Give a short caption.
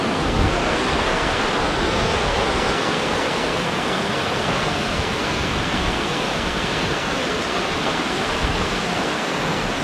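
Steady rush of water from a creek waterfall.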